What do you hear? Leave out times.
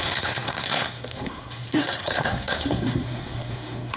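Plastic bag of brown sugar crinkling and rustling as it is handled and a measuring cup is scooped into it, with scattered crackly ticks.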